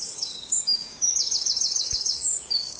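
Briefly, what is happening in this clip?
Insects droning steadily at a high pitch.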